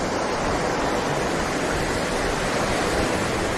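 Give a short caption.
Ocean surf.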